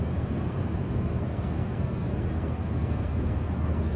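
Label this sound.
ship engine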